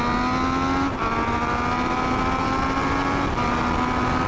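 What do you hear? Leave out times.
2017 Yamaha FZ-09's 847 cc inline three-cylinder engine accelerating hard through the gears.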